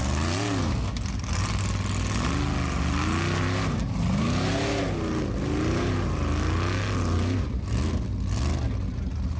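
Formula Offroad buggy's engine revving hard under load as the car climbs a steep dirt hill, its pitch rising and falling again and again, over a steady low drone.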